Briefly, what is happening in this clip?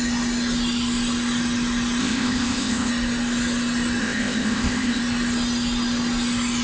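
Hot air rework station blowing steadily on a circuit board to desolder a connector: an even rush of air over a constant low hum.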